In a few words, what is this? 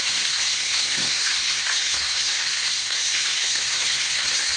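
frying food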